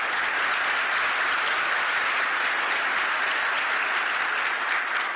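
Audience applauding, a dense steady clapping that tapers off near the end.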